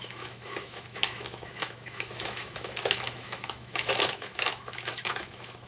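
Chester's Fries Ranch corn fry snacks being crunched in the mouth close to the microphone: a quick, irregular run of crisp crunches. The snack bag crinkles as a hand goes back into it near the end.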